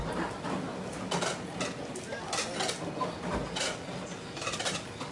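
Restaurant kitchen clatter: metal ladles and bowls clanking against steel stockpots and dishes, several sharp clanks a second or so apart, over a background of voices.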